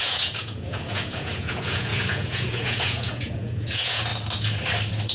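Cooked clam and cockle shells clattering and scraping against each other as they are handled by the handful in a basin, in irregular bursts, over a steady low hum.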